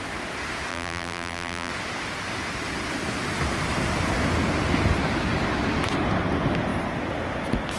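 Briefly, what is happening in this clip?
Steady outdoor background rush with no distinct tones.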